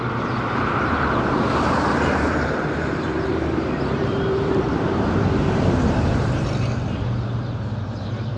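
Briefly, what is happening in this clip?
Road traffic: motor vehicle engines running and passing.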